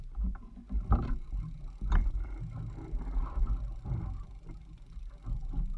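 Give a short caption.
Waves slapping against a small boat's hull.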